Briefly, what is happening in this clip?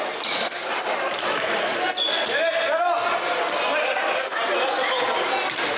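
Basketball game sound in a large sports hall: a ball dribbling and bouncing on the hardwood court amid players' and spectators' shouting, with the hall's echo.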